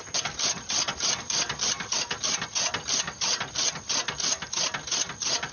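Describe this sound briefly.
Bull-driven toka chaff cutter chopping green fodder into small pieces, its flywheel blades cutting in a fast, even rhythm of sharp chopping strokes.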